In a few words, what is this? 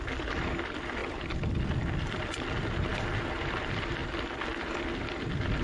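bicycle riding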